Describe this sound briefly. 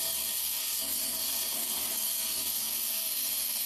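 Oxy-fuel welding torch burning with a steady hiss as it tack-welds a drill chuck onto a motor shaft.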